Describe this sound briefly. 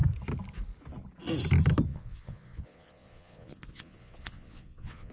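A freshly caught rosy snapper being lifted into a wooden fishing boat and handled on deck while the hook is worked free.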